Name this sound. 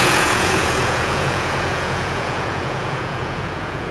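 car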